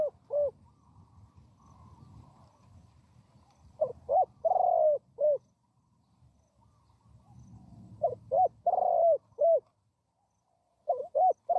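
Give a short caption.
Spotted dove cooing.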